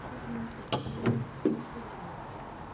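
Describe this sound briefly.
Mercedes-Benz C220 bonnet being released and lifted.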